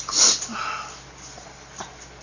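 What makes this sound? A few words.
sniffing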